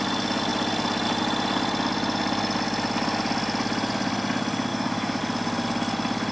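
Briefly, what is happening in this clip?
Sailboat's engine running steadily, with a fast even pulse.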